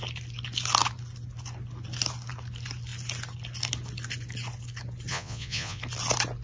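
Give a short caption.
Two small dogs chewing raw green vegetable stalks: irregular crisp crunches and bites throughout, over a faint low steady hum.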